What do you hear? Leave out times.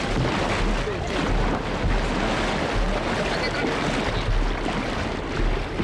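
Kayak paddles splashing and water rushing along the hulls of racing kayaks, a steady wash of water noise broken by irregular strokes.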